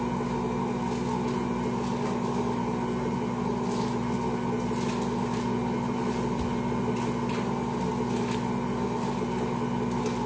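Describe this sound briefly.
Ankarsrum kitchen mixer running steadily with a constant hum, its motor turning the bowl as the roller kneads a large batch of bread dough.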